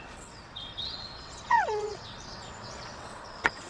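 Outdoor ambience with small birds chirping, and one falling animal call about two seconds in. A single sharp click comes near the end.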